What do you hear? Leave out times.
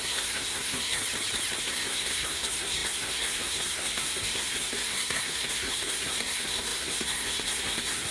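Lego pneumatic compressor running: two Lego XL motors driving Lego hand pumps, a steady mechanical whir as they build air pressure in the system.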